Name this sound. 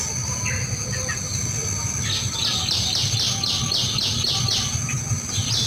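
bird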